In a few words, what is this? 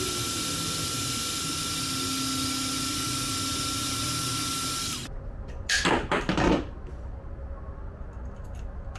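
heat gun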